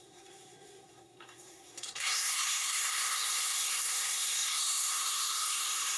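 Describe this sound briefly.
Light clicks and knocks of steel tubing being set and clamped in a chop saw's vise.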